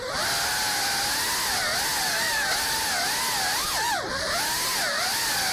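GEPRC Cinelog 35 FPV drone's motors and propellers whining over a loud rushing hiss, the pitch wavering up and down constantly with the throttle. The whine drops sharply twice, just after the start and about two thirds of the way through, as the throttle is cut and brought back.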